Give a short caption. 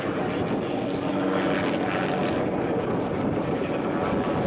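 MD 500 light helicopter flying an aerobatic display: its turbine and rotor run loud and steady.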